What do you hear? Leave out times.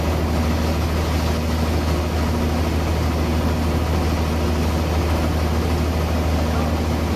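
Large band sawmill running steadily while its blade cuts lengthwise through a big log: a loud, even machine drone with a deep hum underneath.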